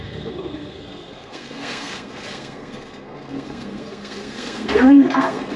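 Low, steady background noise with a brief voice sound a little after four and a half seconds in.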